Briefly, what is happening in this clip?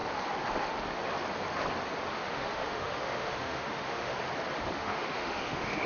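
Shallow mountain river rushing over a gravel bed, a steady even rush of water.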